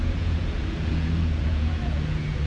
Cra., Medellín, Antioquia, Colombia - Ambiente Lluvioso
Información Geoespacial
(latitude: 6.233785, longitude: -75.603743)
Afuera del Centro Comercial Los Molinos
Descripción
Sonido Tónico: Lluvia
Señal Sonora: Gente hablando
Micrófono dinámico
Altura 1.50
Duración: 3:00